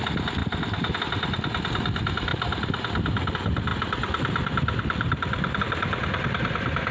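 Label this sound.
hand tractor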